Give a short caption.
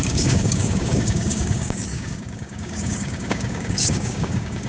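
Small motorboat under way: its engine running steadily, with wind buffeting the microphone.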